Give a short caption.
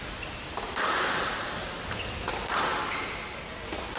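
Squash rally on a glass court.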